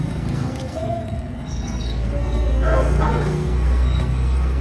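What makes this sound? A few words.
dog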